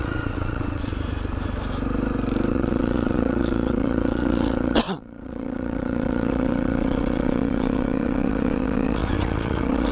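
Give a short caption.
Honda CRF250 single-cylinder trail bike engine running under way off-road, its revs stepping up and down a few times.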